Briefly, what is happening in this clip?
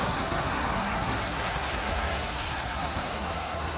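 Steady outdoor street noise: a hiss of distant traffic mixed with wind rumbling on the phone microphone.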